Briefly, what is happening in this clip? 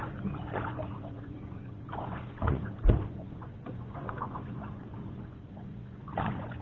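Water sloshing and lapping against a small boat.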